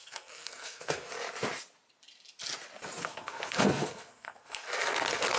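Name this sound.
plastic packaging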